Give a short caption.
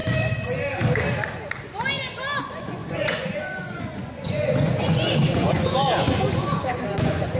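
A basketball bouncing on a hardwood gym floor during play, with short knocks scattered through, under a steady mix of players' and spectators' voices echoing in a large gym hall.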